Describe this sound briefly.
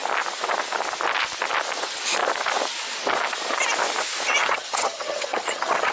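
Hand tools working on steel truck suspension parts: irregular bursts of metallic clicks, clanks and scraping as bolts are worked loose.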